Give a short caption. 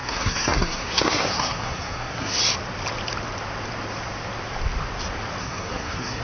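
Small creek flowing steadily.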